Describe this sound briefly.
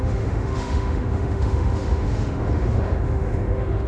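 Steady outdoor background noise: a low rumble with a constant mechanical hum of a few steady tones, and no clear event standing out.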